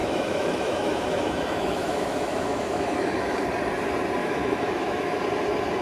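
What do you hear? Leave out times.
Handheld gas torch flame burning steadily on an oxygen sensor's tip, heating the sensor to operating temperature so it reads despite its failed heater circuit.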